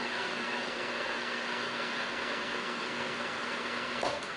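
Small axial fan standing in for an HVAC indoor blower, running steadily with a hum. About four seconds in there is a sharp click as the cooling call ends and the circuit opens, and the hum stops as the fan starts to wind down.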